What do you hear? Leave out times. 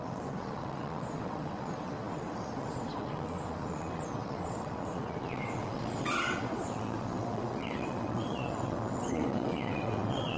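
Steady background hiss with many small birds chirping throughout.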